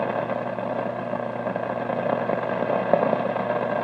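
AM radio reception noise from a Panasonic SG-451's built-in transistor radio: a steady hiss and hum with a few fixed whistle-like tones, and no programme heard through it.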